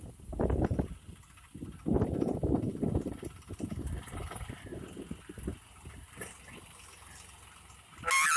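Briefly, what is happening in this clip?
Swaraj 735 FE tractor's diesel engine running under load as it drags a tine cultivator through dry soil, the sound coming and going in loud, uneven surges.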